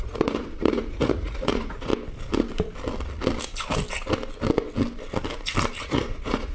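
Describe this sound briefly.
A person biting and chewing hard clear ice: a dense, continuous run of crunches and crackles.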